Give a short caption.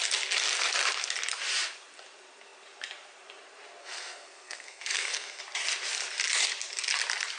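Baking paper and plastic cling film crinkling in irregular bursts as a sponge roll cake is rolled up and wrapped by hand, over a faint steady hum.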